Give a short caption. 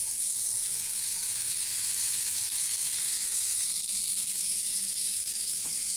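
Marinated chicken drumsticks sizzling in hot coconut oil in a frying pan as they shallow-fry: a steady, high hiss of frying oil.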